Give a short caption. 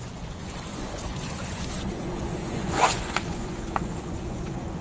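Spinning fishing reel being wound as a lure is worked, a steady whir with a few light clicks over a low rumble of wind and harbour water.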